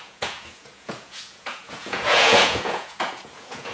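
Handling noise: a few light knocks and a scraping rub of objects being moved about on a work surface.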